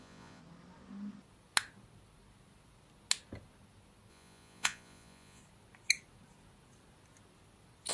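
About six sharp, separate clicks and taps as fingers and fingernails handle a small Kiko Milano Juicy Tint bottle and its gold cap, the last as the cap comes off, with a soft low bump about half a second in.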